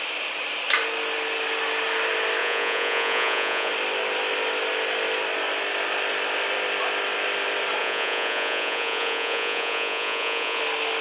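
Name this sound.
vacuum pump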